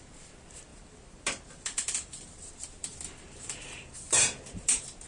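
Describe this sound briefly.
Small metallic clicks and light scraping of a screwdriver prying apart the strands of a seven-strand flexible steel wire rope, with a few sharper clicks.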